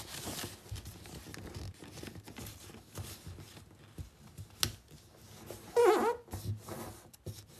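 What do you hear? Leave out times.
A sheet of white paper being folded and creased by hand: irregular rustling, crinkling and sliding as the folds are pressed flat.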